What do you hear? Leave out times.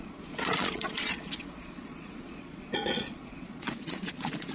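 Irregular clinks and knocks of a utensil against an aluminium cooking pot, over a steady low background.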